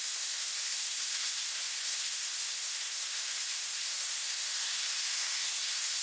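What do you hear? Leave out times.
Cube steaks sizzling steadily on a hot flat-top griddle as butter is spread over them with a knife.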